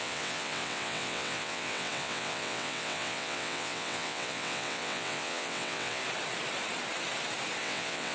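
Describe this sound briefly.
Heavy wind-driven rain pouring down in a downpour: a loud, steady hiss of rain with no break.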